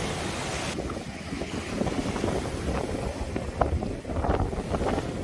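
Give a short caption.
Wind buffeting the microphone over choppy waves slapping on a flood-swollen reservoir.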